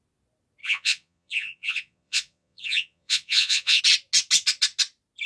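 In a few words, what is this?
budgerigar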